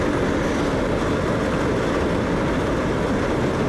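Steady low rumble of a vehicle travelling along a road: road and engine noise, with wind on the microphone.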